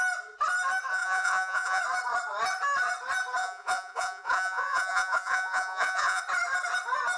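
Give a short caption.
Hand-blown goose call worked in a fast, unbroken run of honks and clucks.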